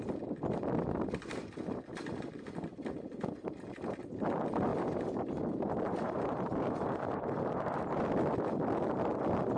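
Continuous rattling and knocking of a ride over a rough rural lane, with a dense rushing noise that gets louder a little before halfway through.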